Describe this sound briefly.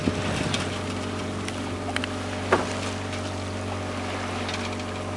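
Columbia 38 sailboat under way: a steady low hum.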